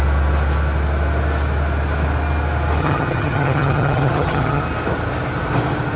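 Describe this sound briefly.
Inside a KiHa 110 diesel railcar running along the line: a steady rail rumble with many short wheel clicks over the joints, and a deep diesel engine drone that comes and goes as the car powers.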